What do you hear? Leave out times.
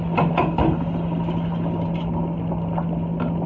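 Metal tongs clinking and scraping in a stainless steel pot as boiling pasta is stirred.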